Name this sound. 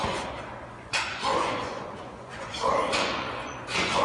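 punching bag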